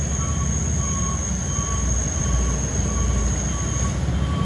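Hino cargo truck's diesel engine running with a steady low rumble as the truck rolls down a wet road, with a steady high-pitched whine and a faint chirp repeating about three times a second over it.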